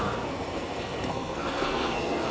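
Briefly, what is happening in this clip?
Vehicle engines running close by as a car squeezes past on a narrow lane.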